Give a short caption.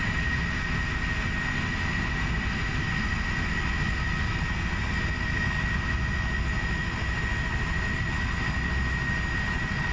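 Helicopter engine and rotor running: a loud, steady low rumble with a steady high whine throughout.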